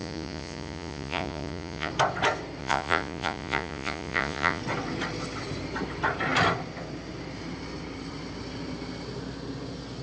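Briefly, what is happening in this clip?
Kobelco SK200-8 hydraulic excavator running steadily as it digs dirt with its bucket.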